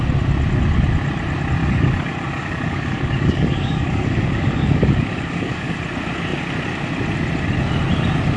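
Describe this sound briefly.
CC206 diesel-electric locomotive hauling a container train approaching.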